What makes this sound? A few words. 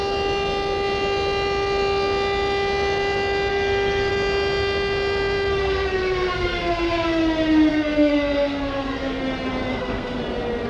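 siren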